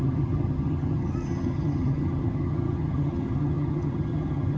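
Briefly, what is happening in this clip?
Steady cabin noise inside a Boeing 737-800 in flight: a loud, even rumble from its CFM56-7B engines and the airflow, with a few steady whining tones above it.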